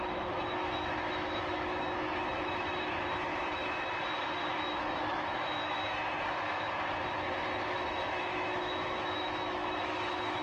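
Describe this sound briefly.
Boeing 747-400F freighter's jet engines running steadily, a broad roar with a constant high whine on top.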